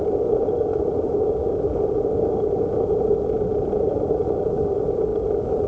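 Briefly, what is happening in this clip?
Track bicycle riding on a wooden velodrome track, heard from a camera mounted on the bike.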